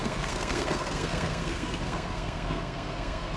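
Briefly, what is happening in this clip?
Diesel engine of a farm tractor running steadily as it drives past close by with its reversible plough lifted, a constant low hum with a faint steady whine above it.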